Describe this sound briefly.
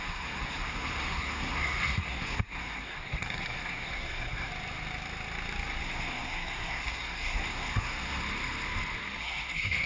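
Go-kart engine heard from on board, its pitch climbing as it accelerates and dropping as it lifts for the corners, several times over, above a low rumble.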